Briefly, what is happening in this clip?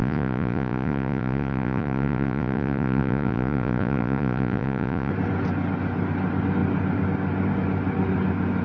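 A steady low hum with an even, buzzing pitch, with a few faint handling clicks.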